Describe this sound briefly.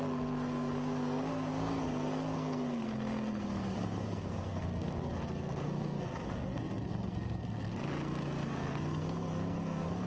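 Late model race car's V8 engine at racing speed, heard from inside the cockpit.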